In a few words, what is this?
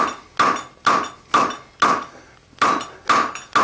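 hammer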